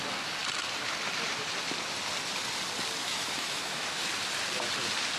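Garden fountain and pond water running with a steady hiss. A short burst of rapid clicks comes about a second in.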